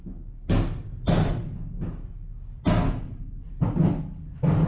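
Loud metal bangs and clangs echoing inside a stripped-out school bus body, about five blows, the last one longer, over a steady low hum.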